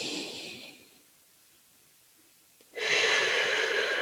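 A person breathing slowly and audibly during a guided deep-breathing exercise: a short, soft breath at the start, then a long drawn breath that begins about two and a half seconds in.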